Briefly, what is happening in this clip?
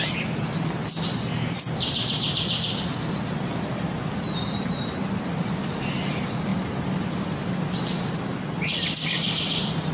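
Small birds chirping in short, sharp high calls over a steady low hum.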